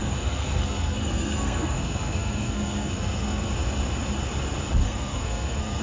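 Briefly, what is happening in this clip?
Steady chorus of night insects chirring in several high bands throughout.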